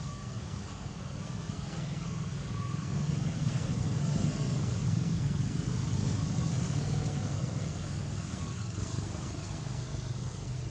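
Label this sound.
rumble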